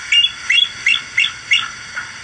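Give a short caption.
Recorded eagle calls played through a laptop speaker: quick high chittering runs that fall in pitch, and a long downward-sliding scream.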